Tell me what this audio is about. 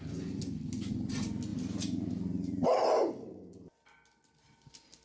Sound effects > Animals
ANMLDog-Samsung Galaxy Smartphone, CU Aggresive Dog Barks and Snarls, Distant Wind Chimes Nicholas Judy TDC
Aggressive dog barking and snarling with some wind chimes in distance. Performed by Brionna's dog, Avery.
aggresive, barking, distance, dog, Phone-recording, snarling, wind-chimes